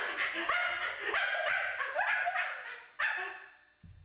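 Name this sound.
human voice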